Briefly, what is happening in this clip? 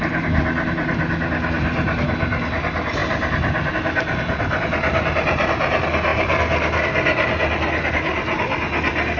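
Indistinct chatter of onlookers around a G-scale garden railroad, mixed with the running of the model trains on the layout.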